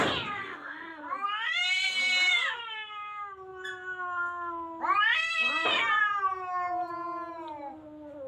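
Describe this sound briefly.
Domestic cats caterwauling at each other in a threatening standoff: a series of long, wavering yowls that rise and fall in pitch.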